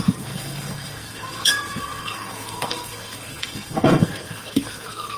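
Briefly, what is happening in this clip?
Cutlery and plates clinking.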